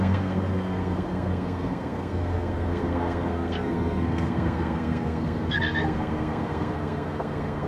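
Road traffic passing: a pickup towing a trailer, a motorcycle and a car go by, their engines a low hum with slowly shifting pitch. A few short high bird chirps, the clearest about six seconds in.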